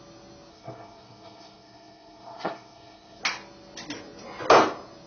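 Hand tools being handled on a workbench: a few scattered clicks and knocks, the loudest about four and a half seconds in, over a faint steady hum.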